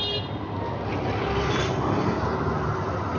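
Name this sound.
vehicle horn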